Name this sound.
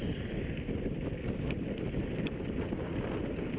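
wind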